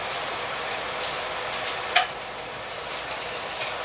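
Cornmeal hush puppies deep-frying in a pan of hot oil, a steady sizzle with scattered small crackles. A single sharp click stands out about halfway through.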